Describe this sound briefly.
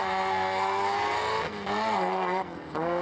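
Engines of off-road 4x4 competition vehicles revving hard in deep mud, the pitch climbing and falling again and again.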